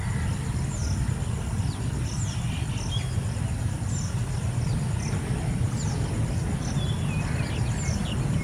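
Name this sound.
insects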